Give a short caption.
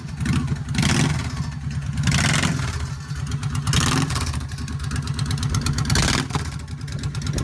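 Honda Shadow 750 V-twin engine running through a custom exhaust made from a Shadow 750 ACE head pipe, idling with about eight sharp throttle blips.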